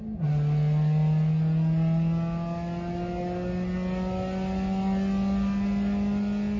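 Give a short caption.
2008 Pontiac G5's 2.2-litre Ecotec four-cylinder, with long-tube header and straight-pipe exhaust and no muffler, at full throttle, heard from inside the cabin. Its pitch climbs steadily through the gears.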